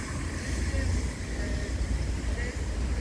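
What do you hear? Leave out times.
Steady low rumble of wind on the microphone outdoors, with a faint even background hiss.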